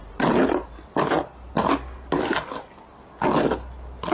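Spoon stirring and pressing a wet mass of finely grated potato and onion in a bowl, in about six short squelching strokes, working the excess liquid out through a colander.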